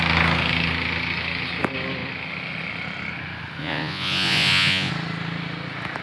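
Road traffic passing close by: a vehicle's engine and tyres are loud at first and fade away, and another vehicle swells past about four to five seconds in.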